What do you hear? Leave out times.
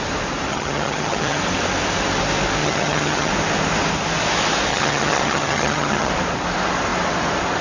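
Steady running noise of a vehicle heard from inside.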